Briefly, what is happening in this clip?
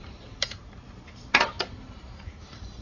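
A handful of sharp clicks and knocks from a phone being handled and set down on a table, over a low steady hum.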